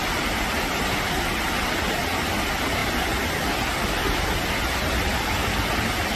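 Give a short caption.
Shallow rocky stream running in small cascades between boulders: a steady, even rush of water.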